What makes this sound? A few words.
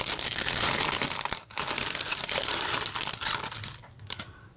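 plastic packaging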